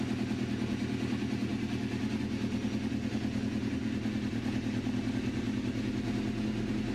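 2003 Suzuki GSX-R600's inline-four engine idling steadily through a freshly fitted aftermarket Micron exhaust, a loud even burble.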